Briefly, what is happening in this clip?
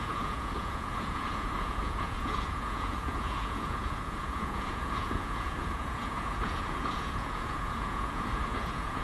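ST44 (M62-class) diesel locomotive's two-stroke V12 diesel engine running steadily just after start-up, with a steady high whine over the roar.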